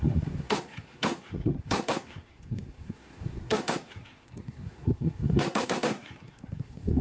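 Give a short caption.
Knight's Armament SR-15 E3 Mod1 rifle in 5.56×45 firing a string of semi-automatic shots, sharp cracks at an irregular pace.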